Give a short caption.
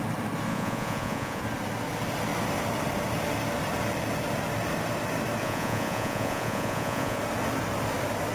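Claas Lexion 540 combine harvester running under load while harvesting, its engine and threshing machinery making a steady, loud drone.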